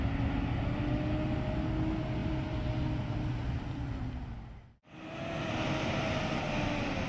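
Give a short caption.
Volvo FH16 750's 16-litre straight-six diesel engine running at low speed.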